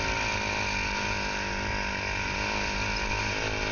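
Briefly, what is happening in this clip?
ATV engine running under throttle.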